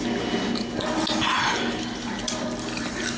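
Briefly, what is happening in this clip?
Biting into and chewing crisp fresh-cut fruit spears.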